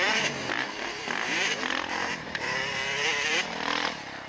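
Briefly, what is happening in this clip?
Dirt bike engine heard close up from the bike, its revs rising and falling over and over as it accelerates and backs off around the track.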